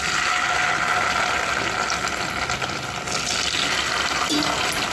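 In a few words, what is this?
frying food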